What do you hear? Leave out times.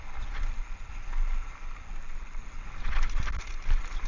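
Rocky Mountain Altitude mountain bike descending a rough dirt singletrack, heard through an action camera: a steady wind rumble on the microphone, with tyre noise and the bike rattling and knocking over bumps.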